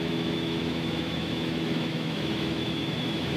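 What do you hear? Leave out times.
The piston engines and propellers of a light twin-engine aircraft, heard from inside the cockpit, run at steady high power in the climb-out of a go-around. They make a continuous drone with a steady high whine over it.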